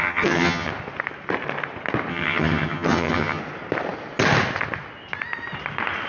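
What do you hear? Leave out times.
Consumer firework cake firing a volley of aerial shells.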